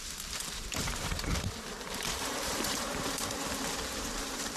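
Dwarf honeybees buzzing close by in a steady hum, with a few sharp snaps and rustles of twigs as the brush is handled.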